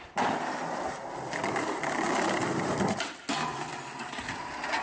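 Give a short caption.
Skateboard wheels rolling over concrete, a steady rough rumble that drops out briefly a few times.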